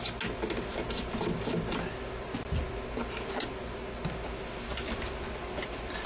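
Scattered sharp clicks and light knocks of a screwdriver working the mounting screws of an old radio chassis and of the chassis being handled in its wooden cabinet, over a faint steady hum.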